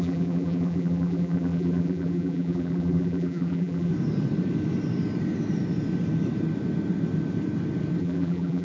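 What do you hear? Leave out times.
Jet airliner's engines during takeoff and initial climb, heard from inside the cabin: a loud, steady low roar with a constant high whine over it, easing slightly as the climb goes on.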